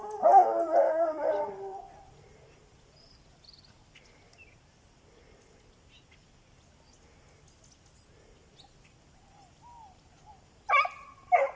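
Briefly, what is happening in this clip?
Hunting dogs baying and barking in the brush, on the trail of a rabbit.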